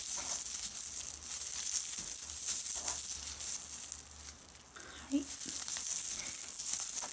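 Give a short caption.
Crinkly rustling of stiff, flat tape yarn being worked with an aluminium crochet hook in single crochet, the yarn pulled through and drawn tight stitch after stitch.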